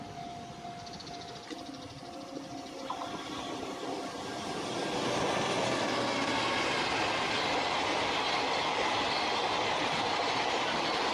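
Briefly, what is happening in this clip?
JR Freight EF210 electric locomotive and its long rake of container wagons passing close by.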